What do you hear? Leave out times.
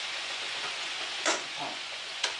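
Meatballs sizzling in a frying pan, a steady hiss.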